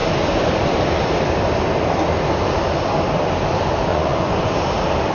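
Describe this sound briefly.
Steady airport apron noise from running aircraft and ground equipment.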